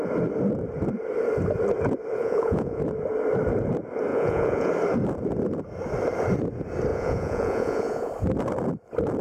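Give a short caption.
Muffled underwater water noise heard through a camera's waterproof housing: a steady droning hum under irregular low rumbling and sloshing as the swimmer moves.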